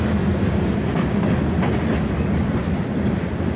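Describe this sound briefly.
Freight train of covered hoppers and tank cars rolling steadily past.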